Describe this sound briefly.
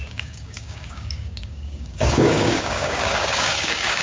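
Wet ginger, green chilli and cumin paste dropped into hot tempering oil in a kadai: a faint crackle of the spices and leaves.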